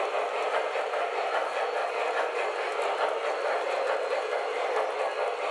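Model train running on its track: a steady rolling whir of the locomotive and cars, with faint ticking.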